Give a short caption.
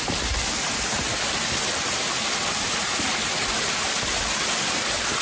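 Small waterfall splashing down a rock face onto stones, a steady rushing hiss of falling water.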